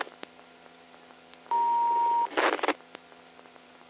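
Police two-way radio channel falling quiet between transmissions. A single steady beep of about three-quarters of a second sounds about one and a half seconds in, then a short burst of radio noise.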